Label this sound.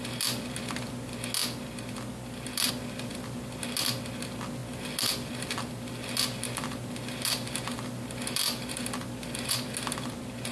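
marbles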